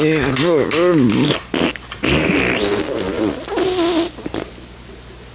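A man's voice making wordless vocal noises for a mock fight, in two stretches with a pitch that rises and falls over and over. A single sharp click comes near the end.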